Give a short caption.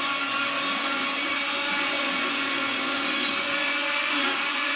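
CNC router's electric spindle running with a steady whine while its small carving bit mills a relief into a wooden board, with the hiss of the bit cutting wood.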